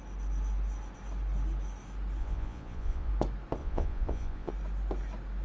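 Hand-writing on a classroom board, with scratchy strokes and, a little past halfway, a quick run of sharp taps of the writing tip against the board.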